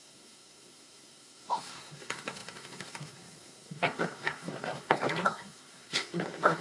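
Small curly-coated dog rolling and crawling on carpet, silent at first, then a brief squeak about a second in, followed by a quick, irregular run of short grunting, breathing and scuffling noises from the dog's body on the carpet.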